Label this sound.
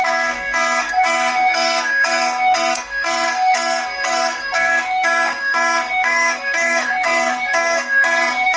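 fire alarm horn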